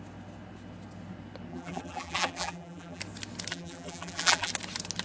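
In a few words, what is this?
card pack wrapper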